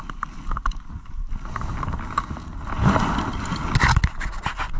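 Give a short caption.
Handling noise on a body-worn camera.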